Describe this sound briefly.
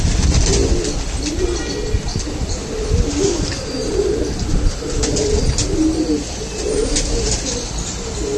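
Domestic pigeons cooing, a string of low throaty coos repeating throughout, with bursts of low rumble.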